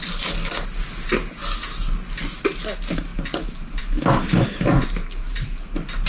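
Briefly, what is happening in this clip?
Hand-held plastic spiral potato cutter being pressed and twisted into a potato on a metal skewer: irregular scraping and small clicks as the blade cuts.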